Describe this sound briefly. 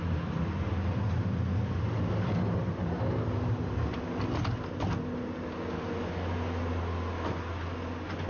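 Bobcat skid-steer loader's diesel engine running and working, its steady drone changing as the machine scoops a manure pile and carries loads to a spreader.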